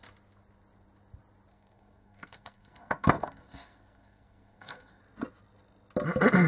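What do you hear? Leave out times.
Tools and small parts handled on a workbench.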